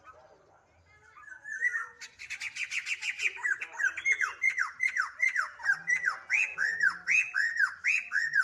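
Caged black-throated laughingthrush (poksai hitam) singing a loud series of repeated slurred whistled notes. The notes start about two seconds in as a rapid run, then slow to about two arched notes a second, and stop just before the end.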